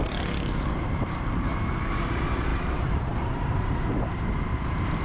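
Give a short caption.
Motorcycle engine running steadily while riding, with road and wind noise and a faint steady whine.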